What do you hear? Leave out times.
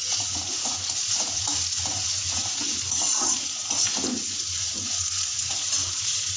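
Sliced onions and mint leaves sizzling in hot ghee and sesame oil in a metal kadai.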